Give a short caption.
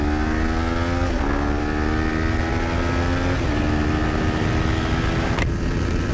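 Motorcycle engine running at highway speed, with wind rushing over the microphone.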